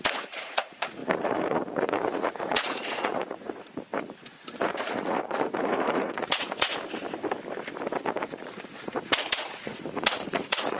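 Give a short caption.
Repeated rifle shots fired in quick strings, with steel targets ringing with a clang and ding after hits. The last shots come from a pistol.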